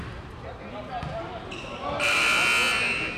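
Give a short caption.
Basketball being dribbled and bouncing on a hardwood gym floor, with scattered knocks, short high squeaks and players and spectators calling out, all echoing in a large hall.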